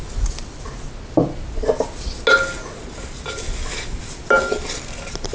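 Wooden spoon stirring chopped herbs and flour in a glazed ceramic bowl: a soft rustle, with a few knocks of the spoon against the bowl, two of them ringing briefly.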